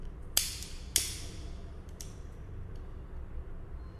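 A hand-held disposable lighter being struck: three sharp clicks of the spark wheel within the first two and a half seconds, the last one weaker, as it is lit to burn the coating off earphone wire ends. A steady low hum lies underneath.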